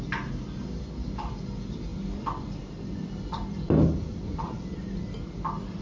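A clock ticking about once a second, with a low steady hum underneath. About four seconds in, one loud knock as a bowl is set down on the table.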